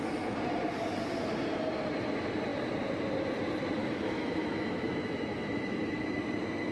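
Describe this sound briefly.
Algiers Metro train approaching through the tunnel and pulling into an underground station: a steady loud rumble.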